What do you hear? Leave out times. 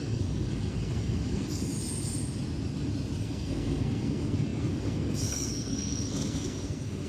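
Norfolk Southern intermodal freight train of double-stack well cars rolling past, a steady rumble of wheels on rail.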